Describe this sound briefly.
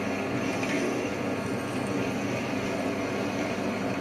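Optimum D180 x 300 mini lathe running steadily under power, its chuck spinning while a tailstock-held drill bit bores into the workpiece: an even machine hum with a fixed whine.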